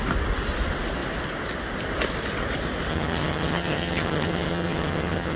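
Rubber boots walking on a soft forest trail of dirt and needles, with a few light crunches and snaps underfoot, over a steady rush of wind buffeting the microphone.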